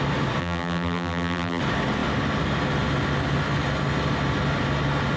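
A compressor running steadily: an even mechanical drone with a constant low hum and a thin higher tone above it.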